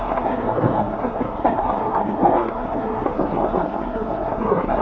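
Pool water gurgling and lapping right at the microphone, a steady wash of noise, with a single small knock near the end.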